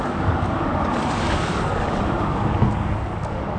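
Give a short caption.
Wind buffeting the microphone over water sloshing against a rocky shoreline, with a couple of louder swells of splashing as a man wades and handles a large hooked fish in the shallows.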